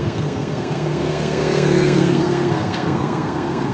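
Motor vehicle engine running on a street, a steady hum that swells about two seconds in and then eases off.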